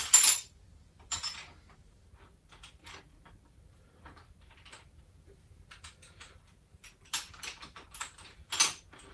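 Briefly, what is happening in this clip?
Irregular light clicks and small knocks of hand work on a mountain bike, the sound of the saddle and seatpost being fitted.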